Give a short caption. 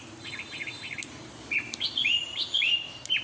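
Red-whiskered bulbul singing in quick, chirpy warbled phrases, coming in clusters with short pauses between them.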